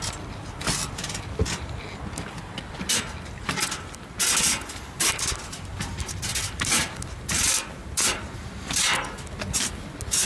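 Footsteps climbing steep perforated metal stairs: a run of short scuffing steps, about one to two a second, getting louder from about four seconds in.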